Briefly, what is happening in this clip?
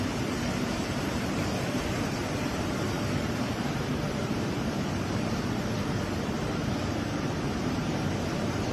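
Gearless central-impression flexo printing press running with a paper web feeding through it: a loud, steady, even machine noise with a faint steady hum, without change.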